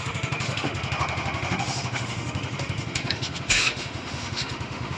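A fishing boat's engine running steadily with an even pulse, and a single knock a little past halfway.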